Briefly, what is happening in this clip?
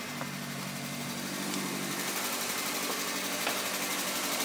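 Opel Vectra B's 1.6-litre 16-valve X16XEL four-cylinder petrol engine idling. It is first heard from inside the cabin as the revs settle.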